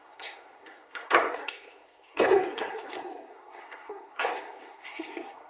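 A handful of short knocks and scuffs with quiet between them, the loudest cluster about two and a half seconds in: movement on a concrete barn floor.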